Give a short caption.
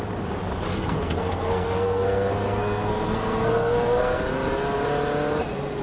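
Cosworth engine of a Fiesta Proto off-road racer, heard from the cockpit, revving hard.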